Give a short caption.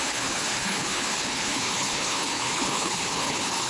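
Small waterfall pouring into a river pool: a steady rushing of falling water.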